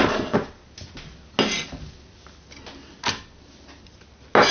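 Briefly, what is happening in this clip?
Food-prep sounds on a wooden chopping board: scattered scrapes and knife strokes, including a run of about six quick chopping strokes, with a steel saucepan being handled.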